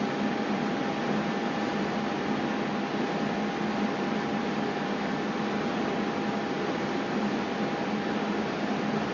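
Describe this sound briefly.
A fan motor running steadily: an even whirring hum with a constant high whine over it.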